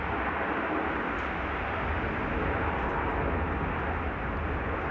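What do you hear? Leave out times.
Lockheed L-1011 TriStar's Rolls-Royce RB211 turbofans in reverse thrust during the landing roll on a wet runway.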